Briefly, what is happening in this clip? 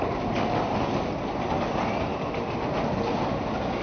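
An over-70-year-old Skid fairground ride running at speed: a loud, steady rumble from its spinning platform and cars.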